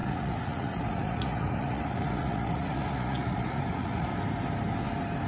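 A steady low machine hum with a faint constant tone running through it, even in level, with a couple of tiny ticks.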